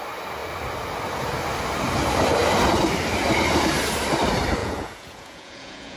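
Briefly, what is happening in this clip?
A Class 150 Sprinter diesel multiple unit passing. The engine and the wheels on the rails grow louder to a peak.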